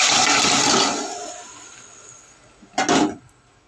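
Boiled mutton bones and their cooking water poured from a bowl into a pressure cooker of frying masala, splashing and hissing, the hiss fading away over about two seconds. A short knock follows about three seconds in.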